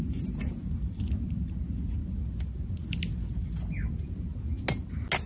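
A knife clicks sharply against a freshwater pearl mussel's shell three times near the end while the mussel is being worked open, over a steady low rumble.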